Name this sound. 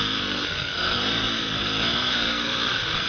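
dirt bike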